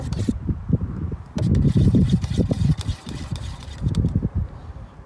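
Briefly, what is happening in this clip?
A wooden stick stirring thick alkyd varnish in a metal tin, knocking and scraping against the can with the liquid sloshing.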